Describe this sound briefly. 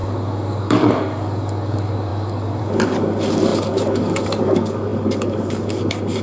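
Thin plastic bag crinkling and rustling in short crackles as it is peeled off a cooked corn cob, over a steady low hum.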